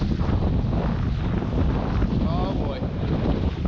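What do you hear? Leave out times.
Small inflatable mini boat running fast over choppy sea, with wind buffeting the microphone and water rushing past the hull.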